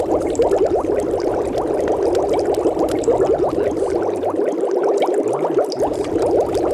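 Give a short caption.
Steady background sound bed of dense, fine crackling, like bubbling liquid, with no audible words. It is the masking track of a subliminal recording, under which the affirmations are hidden.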